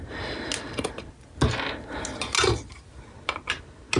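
Needle-nose pliers rocking and pulling 3D-printed plastic support pieces out of a printed frame wall: soft scraping broken by a scatter of small, sharp clicks as the supports come loose, the loudest about two and a half seconds in.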